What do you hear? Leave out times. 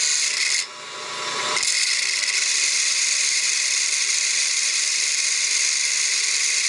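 3D-printed plastic bevel gears meshing at high speed, the large gear at 1400 RPM driving the small one at about 4200 RPM: a loud, high hissing whir over a steady high whine. The meshing noise cuts out briefly several times and builds back up each time.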